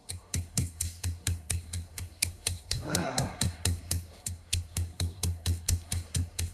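Large kitchen knife chopping raw shrimp on a wooden chopping board: a fast, even run of chops with a low thud on each, about five a second, starting about half a second in.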